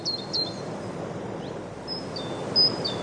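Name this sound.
birds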